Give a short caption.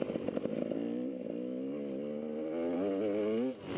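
A GasGas enduro motorcycle engine being ridden hard. Its pitch climbs and drops over and over as the throttle is worked.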